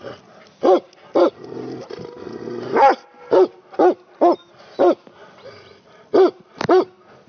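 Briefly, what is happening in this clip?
Stray dogs barking: a string of about a dozen short, loud barks, some coming in quick pairs.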